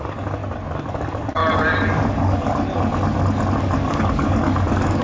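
Drag-racing hot rod's engine idling lumpily after a burnout, getting abruptly louder about one and a half seconds in.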